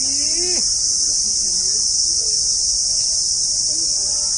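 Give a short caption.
A steady, high-pitched insect drone, with faint voices of people talking underneath.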